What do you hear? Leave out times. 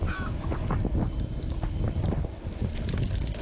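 Wind buffeting a helmet or handlebar action camera's microphone while a mountain bike rolls along a concrete road, a steady low rumble.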